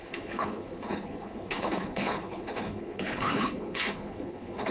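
Metal spoon stirring in a clay cooking pot, with irregular knocks and scrapes against the pot as water is mixed into the fried spice masala.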